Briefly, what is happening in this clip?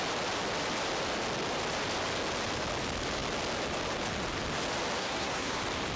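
Freefall wind buffeting a skydiver's camera microphone: a loud, steady rush of noise.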